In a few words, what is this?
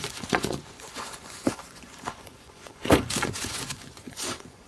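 knock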